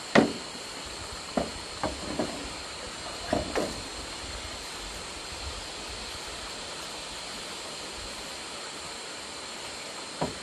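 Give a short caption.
Hollow knocks of bamboo poles striking one another as they are handled and laid out, coming singly and in short clusters.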